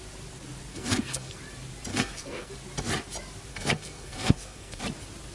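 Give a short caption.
Kinetic sand crunching: a string of short, sharp crunches.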